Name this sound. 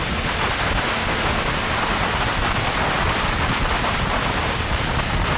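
wind noise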